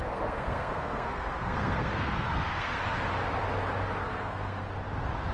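Steady road traffic noise: cars passing on a road, a continuous hum of engines and tyres.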